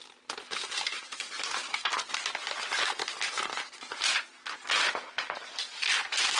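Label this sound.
paper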